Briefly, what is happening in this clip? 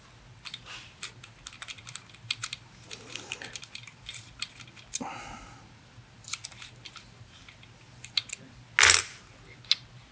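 Small metallic clicks and light ticks from a hex key and the metal parts of an FX Maverick air rifle's action being handled.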